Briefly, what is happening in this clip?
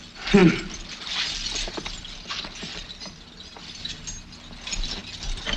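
A long chain of many metal keys jingling and clinking as it is pulled out and handled, an irregular rattling that goes on and off.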